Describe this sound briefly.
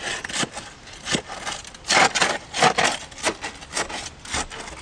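A steel bar is jabbed again and again into dry Quikrete concrete mix and gravel in a narrow wooden form.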